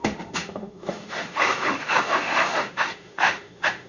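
Silicone spatula stirring and scraping through flour, egg and water in a mixing bowl: rough scraping strokes, a few short ones near the start and end and a dense run through the middle.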